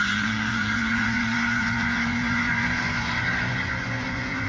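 Turbocharged 4.2-litre Atlas inline-six of a Chevrolet Trailblazer at full throttle down a drag strip, its engine note climbing steadily through one gear as it pulls away.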